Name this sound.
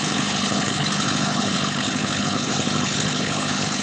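tractor engine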